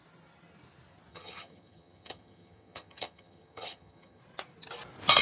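Metal spoon stirring minced beef in a steel karahi: scattered scrapes and clinks against the pan, then a louder metallic clatter near the end as the lid is put on.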